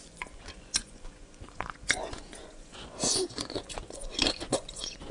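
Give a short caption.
Close-miked eating of raw shrimp in chili sauce: biting and chewing, with many quick wet clicks and crunches.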